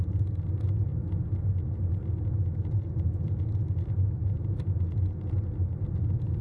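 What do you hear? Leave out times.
Car cabin noise while driving: a steady low rumble of engine and tyres on the road.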